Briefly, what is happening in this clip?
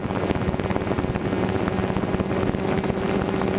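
DJI Phantom 2 quadcopter's four brushless motors and propellers running steadily, picked up by the GoPro on board, under heavy wind noise on the microphone.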